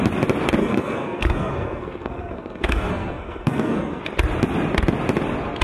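Fireworks display: a rapid, irregular string of sharp bangs and pops from shells and comets launching and bursting, over a continuous rushing noise.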